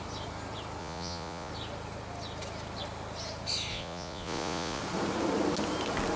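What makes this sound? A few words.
birds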